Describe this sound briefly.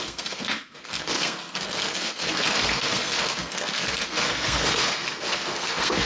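A plastic bag crinkling and rustling as items are unwrapped and pulled out of a cardboard box, with the box flaps rustling.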